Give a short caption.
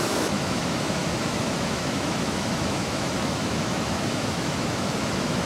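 Steady rush of floodwater pouring over a lake's stepped overflow weir, the tank spilling its surplus after heavy rain.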